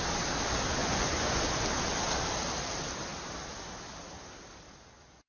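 Steady rushing, hiss-like noise with no distinct engine note or impacts. It fades over the last few seconds and cuts off abruptly near the end.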